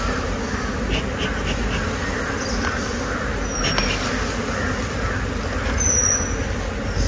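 Honeybees buzzing faintly and steadily as a queenless colony, smoked and shaken off its combs, flies off the opened hive. A couple of short, faint high chirps come through about three and a half and five and a half seconds in.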